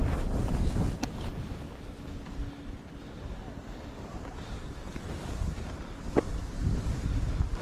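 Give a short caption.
Wind rushing over the microphone of a skier going downhill, rising and falling with speed, over the hiss and scrape of skis through chopped-up snow.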